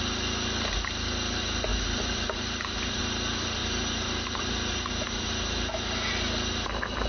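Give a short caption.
Small portable generator engine running steadily, a constant low hum under the room sound.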